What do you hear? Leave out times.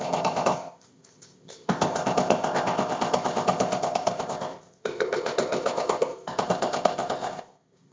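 Power drill run in four bursts.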